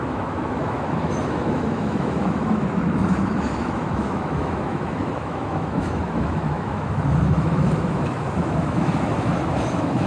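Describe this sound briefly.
Hong Kong double-decker tram running along its street track, its steady rail and motor noise mixed with heavy road traffic, including double-decker buses and cars passing alongside, which swells in low rumbles now and then.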